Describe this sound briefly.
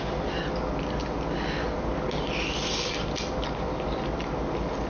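Close-up eating sounds, faint: noodles being slurped and chewed, with small clicks of chopsticks and a plastic soup spoon.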